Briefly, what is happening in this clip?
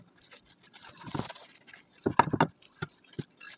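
Crinkling and rustling of disposable plastic gloves as hands shape bread dough around cone moulds, in irregular handling noises with a few soft knocks.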